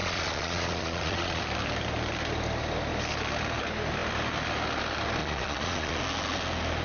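Maserati Levante Mansory's engine running at a steady idle, a low even drone with no revving.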